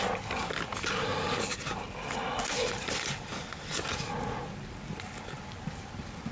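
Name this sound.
plastic sleeve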